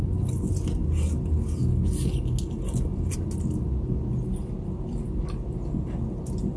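Close chewing of a crispy fried chicken wing: a bite, then irregular crunches and wet chewing. A low steady hum sits underneath.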